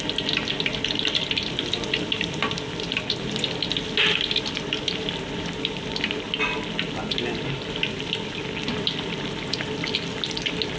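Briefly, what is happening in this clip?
Battered banana fritters deep-frying in sunflower oil in a wok, a steady sizzle full of small crackling pops.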